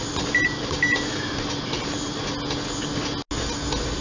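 Two short, high key-press beeps from a Konica Minolta bizhub C353 copier's touchscreen, about half a second apart, over a low steady hum.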